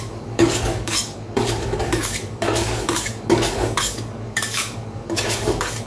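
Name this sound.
metal spatula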